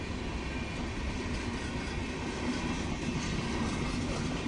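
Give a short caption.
Passenger train coaches rolling past at speed: a steady rumble of wheels on rail with some clickety-clack.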